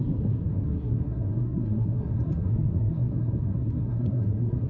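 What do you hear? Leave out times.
Steady drone of airliner cabin noise in cruise, engine and airflow heard from a window seat.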